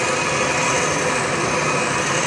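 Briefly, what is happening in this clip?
Steel scissor blade ground against a large spinning grinding wheel, throwing sparks: a steady grinding hiss over the hum of the running machine.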